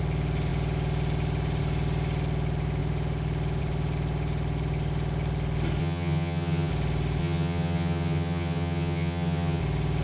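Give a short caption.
Thermo King TriPac APU's small diesel engine idling steadily.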